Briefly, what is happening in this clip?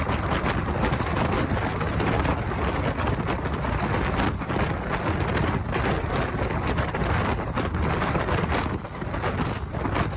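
Express passenger train running at high speed, heard from beside the coach: a steady rush of wheel and track noise mixed with wind on the microphone, with quick clicks from the wheels over the rails.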